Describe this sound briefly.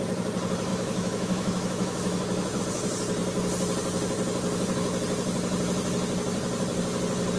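A motor running steadily: a constant low hum with a fixed pitch and a hiss above it, unchanging throughout.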